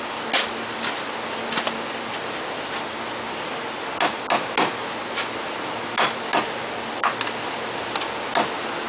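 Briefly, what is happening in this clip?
Hand hammer tapping a strip of aluminium trailer skin into place: about ten sharp, short taps at uneven spacing.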